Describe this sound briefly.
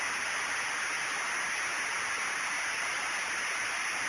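ED-200 diesel generator's 12-cylinder tank-derived diesel engine running under load, heard from inside its enclosure as a very loud, steady noise that overwhelms a simple phone's microphone into a hiss.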